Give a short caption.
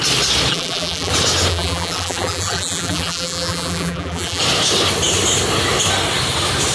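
Aerosol spray-paint can hissing in repeated passes as black paint goes onto the iron chair frame.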